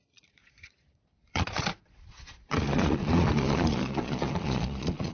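Hollow plastic ball-pit balls clattering and rustling against each other as a hand digs through a bin full of them. A few light clicks and a couple of sharp knocks come first, and the steady clatter starts about two and a half seconds in.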